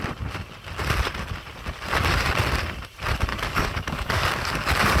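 Hurricane wind and heavy rain, the wind buffeting the microphone in gusts that swell and ease every second or two.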